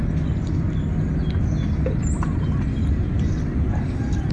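Open-air field ambience: a steady low rumble with a few faint, short bird chirps, about a second apart near the start and again around two seconds in.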